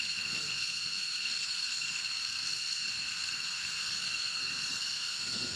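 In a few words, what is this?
jet engine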